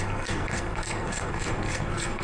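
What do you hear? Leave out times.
Hand-twisted pepper mill grinding black peppercorns.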